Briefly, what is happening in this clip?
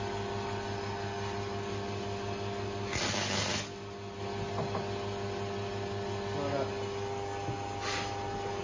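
MIG welder tack-welding a V-band exhaust flange.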